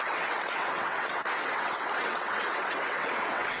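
Audience applause in a hall: many hands clapping in a steady, even patter that stops abruptly just before the end.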